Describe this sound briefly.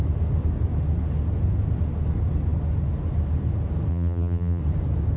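Steady low rumble of a car's engine and tyres on the road, heard from inside the car at highway speed.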